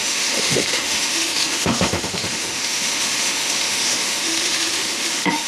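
Mushroom and string bean curry sizzling in a cast-iron skillet, a steady hiss, with a few sharp knocks, the loudest about one and a half seconds in.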